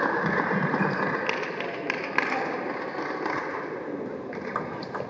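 Steady hall ambience and murmur that slowly fades. Near the end come a few sharp clicks of a table tennis ball off bat and table as the serve and rally begin.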